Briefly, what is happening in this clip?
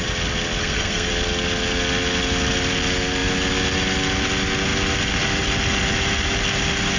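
A 1966 Lambretta SX 225 scooter's single-cylinder two-stroke engine running on the move, over wind and road noise.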